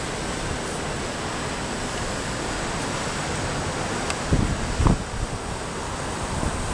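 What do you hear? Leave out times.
Wind blowing across the camera's microphone: a steady rushing hiss.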